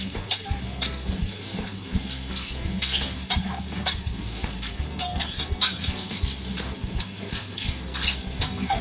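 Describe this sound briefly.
Fried rice sizzling on a steel hibachi griddle while a metal spatula and fork stir and chop it, with frequent irregular clicks and scrapes of metal on the steel surface.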